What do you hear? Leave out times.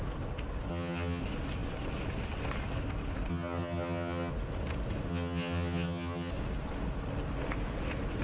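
Steady wind noise buffeting a GoPro's microphone as a mountain bike is ridden, a dense rushing with most of its weight in a low rumble.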